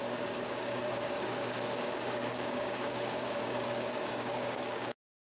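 A steady electric motor hum with an even hiss over it, as from a running kitchen fan or appliance. It cuts off abruptly about four and a half seconds in.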